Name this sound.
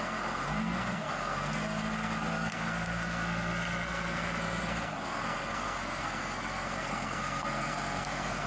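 front-end loader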